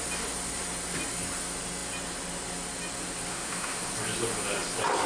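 Steady hum of operating-room equipment with a faint hiss, and a short louder noise about four and a half seconds in.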